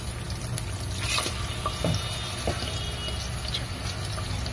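Tomato pulp being poured and spooned into a pot of cooking masala, wet and liquid, with a few light clicks. A steady low hum runs underneath.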